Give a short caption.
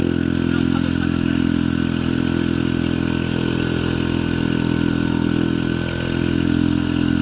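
A small boat engine running steadily at an even speed, driving the craft through the water.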